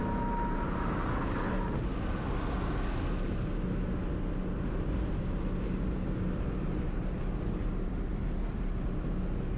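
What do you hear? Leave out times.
Car engine and road noise heard from inside the cabin while cruising at highway speed, a steady drone.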